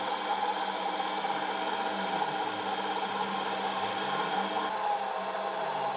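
CNC milling machine cutting a polyethylene block: a steady spindle whine over the cutting noise, with lower tones sliding up and down a few times as the machine moves.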